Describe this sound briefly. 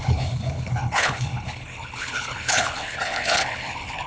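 Boots stepping and scraping on the steel frame of a Horsch planter while climbing onto it: about eight irregular sharp knocks and clanks.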